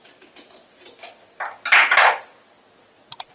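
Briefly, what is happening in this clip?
Small kitchen knife cutting and coring green bell peppers: separate crisp crunches and snaps of the pepper flesh.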